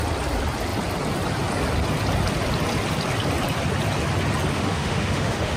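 Steady rushing of flowing water, with a low rumble underneath.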